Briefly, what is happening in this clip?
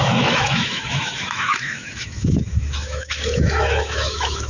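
Wet grass rustling and shallow water splashing as hands and feet search through flooded grass.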